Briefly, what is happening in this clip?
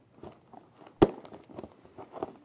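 Hands handling a box and its packaging.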